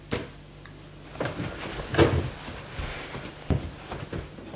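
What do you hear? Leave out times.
Scattered knocks and handling noises as a person moves to a portable CD boombox.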